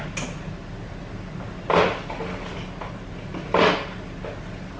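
Two sharp knocks about two seconds apart, with a faint click shortly before, as kitchen things are handled during a search for the cinnamon.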